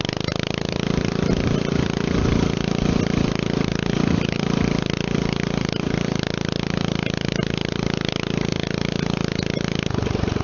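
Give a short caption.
Coleman CT200U mini bike's 196cc single-cylinder four-stroke engine running while the bike is ridden, the note rising and falling with the throttle.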